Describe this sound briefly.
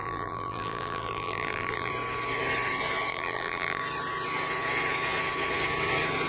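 End mill in a benchtop milling machine's R-8 collet cutting into a metal block as the table is fed by hand, a harsh grinding cut over the spindle motor's steady whine and hum.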